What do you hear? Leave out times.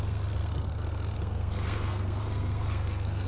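Boat engine running steadily with a low hum, over a light wash of water and wind, with a few light knocks.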